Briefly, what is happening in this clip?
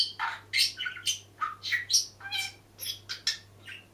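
Budgerigar warbling: a continuous run of rapid chirps, clicks and squawks.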